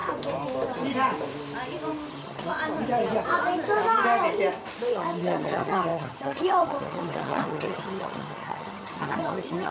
Long’an Rd., Xizhi Dist., New Taipei City - Traditional Wedding Ceremony
Traditional Wedding Ceremony
Sony Hi-MD MZ-RH1 +Sony ECM-MS907
Xizhi District, New Taipei City, Taiwan, December 2010